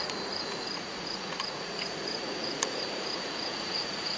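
Insects chirping outdoors: a steady high trill pulsing about three times a second, with a few faint ticks.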